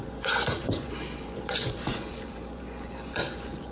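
Wooden spoon stirring in a large metal stockpot, knocking sharply against the pot a few times.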